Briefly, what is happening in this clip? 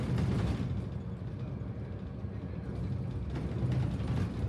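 Volvo B7RLE bus's rear-mounted six-cylinder diesel engine running while the bus drives along, heard from inside the cabin together with road noise.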